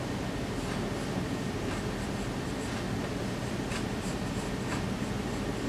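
Pencil scratching across drawing paper in short, irregular strokes as a sketch is drawn, over a steady low hum.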